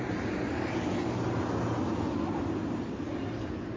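A motor vehicle's low engine rumble, swelling a little and then easing off toward the end.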